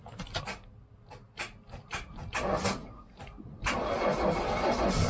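Sailboat's inboard engine being started with the key: the starter gives a run of irregular clicks and short turns, then about three and a half seconds in it cranks and the engine catches and keeps running with a steady, louder sound. The starter's clicking is the sign of what the owner calls a sketchy starter.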